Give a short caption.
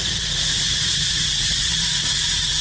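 Steady, high-pitched insect chorus that runs on without a break.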